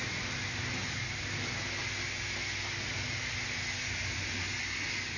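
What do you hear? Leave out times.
High-pressure car-wash spray hitting a car, a steady hiss with a steady low hum underneath.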